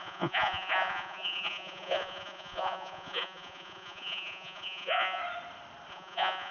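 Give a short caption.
Dogs barking excitedly in short, high yaps, coming singly and in quick runs of several with brief gaps between.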